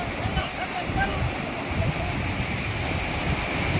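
Sea surf washing in over a rocky shoreline, with wind rumbling on the microphone. Faint distant voices sound through the noise in the first second or so.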